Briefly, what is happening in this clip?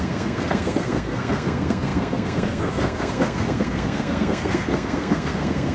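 Loaded freight cars (boxcars and tank cars) rolling past close by: a steady noise of steel wheels on the rails that keeps the same loudness throughout.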